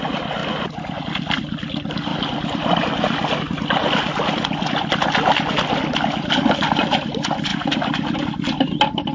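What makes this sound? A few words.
water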